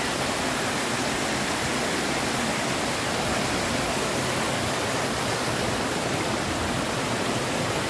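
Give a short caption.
Waterfall falling steadily, a continuous rush of water that holds at one level throughout.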